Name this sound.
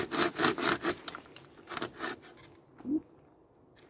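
chain saw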